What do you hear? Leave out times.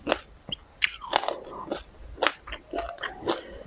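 Close-up chewing of a mouthful of sesame seeds.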